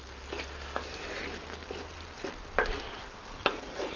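Creamy potato-and-sausage mixture sizzling and bubbling in a cast-iron skillet while a wooden spatula stirs it, with about four short knocks of the spatula against the pan.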